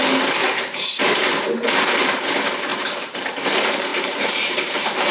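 Crinkling and crunching of a potato-chip bag being handled, with many small clicks and one sharper click about half a second in.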